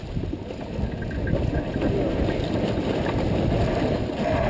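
Wind buffeting the microphone and water rushing along the hull of a sailboat under way, a steady rumble that grows louder toward the end.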